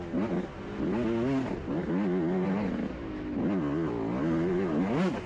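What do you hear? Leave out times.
125cc dirt bike engine revving up and down over and over as the throttle is opened and closed, heard from the rider's helmet.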